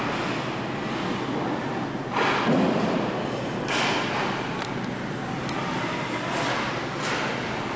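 Ice hockey game sound in an arena: steady rink noise broken by sudden hits, the loudest a heavy thud against the boards about two and a half seconds in, with sharper knocks about a second later and again near the end.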